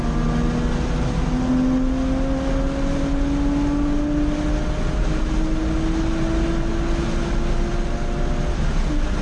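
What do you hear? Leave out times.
Porsche 911 Carrera 2 (997) flat-six engine heard from inside the cabin under hard acceleration at track speed.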